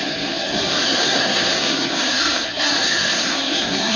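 Electric motors and geartrains of RC rock crawlers whining under slow throttle on a climb, several pitches gliding up and down as the throttle is fed in and eased off, with a brief dip about two-thirds of the way through.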